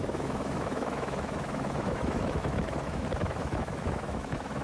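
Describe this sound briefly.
Helicopter rotor and turbine running steadily, heard from on board: a loud, even low rotor hum with a thin high whine over it.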